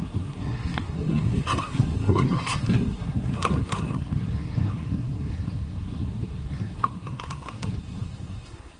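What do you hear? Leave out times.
Wind buffeting the microphone of a camera carried while riding a bicycle: a steady, low, gusting rumble.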